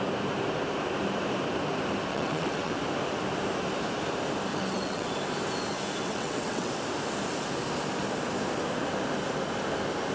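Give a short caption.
E7-series Hokuriku Shinkansen train pulling out of the station and accelerating away.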